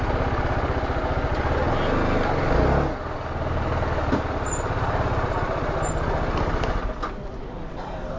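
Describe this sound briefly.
Motorcycle engine running at low speed, its low, rapid firing pulse close to the microphone, with people's chatter around it.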